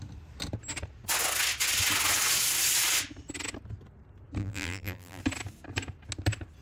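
Four screws being driven in to fasten a subwoofer into its plastic enclosure. An even, hiss-like burst lasts about two seconds, then scattered clicks and knocks of the tool, screws and housing follow.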